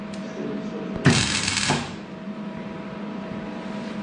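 A short burst of welding, likely a tack weld, about a second in, lasting around half a second, over a steady machine hum.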